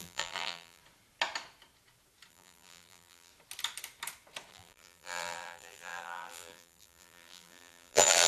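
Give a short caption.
Metal tools clinking and knocking against the rear shock mounting of a 1983 Maico 490 dirt bike as the shock bolt is worked out. The clinks are scattered.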